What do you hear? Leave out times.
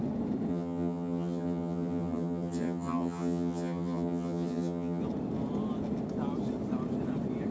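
Steady drone of an airliner's jet engines and rushing air heard inside the passenger cabin during the climb just after takeoff, with a strong low hum.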